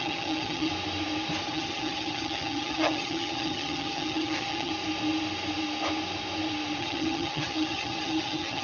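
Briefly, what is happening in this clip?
Prusa MK4 3D printer running a print at 30 mm/s: the stepper motors whine at a pitch that glides up and down as the print head changes speed, over a few steady tones.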